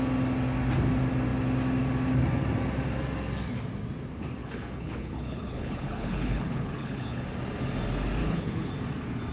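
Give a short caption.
MAN TGM 26.340 refuse truck's six-cylinder diesel engine running close by, its note shifting several times.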